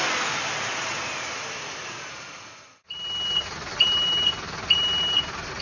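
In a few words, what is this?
vehicle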